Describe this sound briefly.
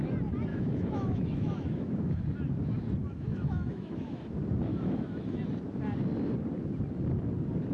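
Wind buffeting a camcorder's built-in microphone: a loud, steady rumble throughout.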